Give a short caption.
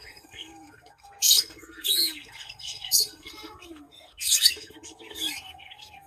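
Small caged finches calling: a dozen or more sharp, high chirps spread through, over a softer warbling.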